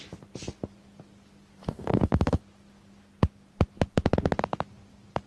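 Small handheld toy projector flashlight clicking: a fast run of sharp clicks about one and a half seconds in, a couple of single clicks, then another fast run from about three and a half to four and a half seconds in.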